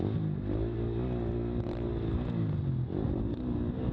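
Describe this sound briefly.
Dirt bike engine heard close up while it is ridden hard round a motocross track, the revs constantly climbing and falling back through throttle changes and gear shifts.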